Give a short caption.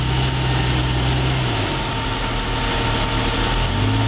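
Jeep Cherokee XJ engine running slowly under light throttle while crawling toward a manhole.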